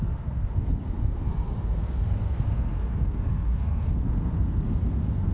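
Wind rushing over the camera microphone on a moving bicycle: a steady, loud low rumble.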